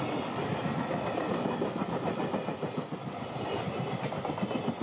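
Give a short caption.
JR Freight EF210 electric locomotive hauling a container freight train close past.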